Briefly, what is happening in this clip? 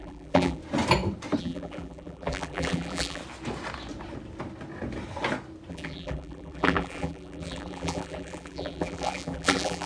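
Scattered small clicks, taps and rustles of hands working a wire under a car's rear bumper.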